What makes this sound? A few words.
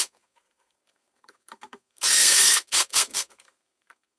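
cordless drill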